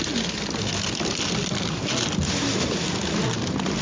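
Handling noise of rustling and crackling, with a soft knock about two seconds in, as a porcelain plate is picked up and turned over.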